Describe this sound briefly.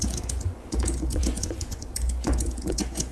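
Typing on a computer keyboard: a steady run of quick, irregular key clicks as a word is typed out.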